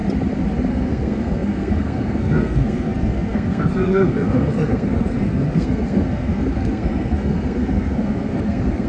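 Steady hum of an idling car with its air conditioning running, heard from inside the cabin, with a few quiet spoken words over it.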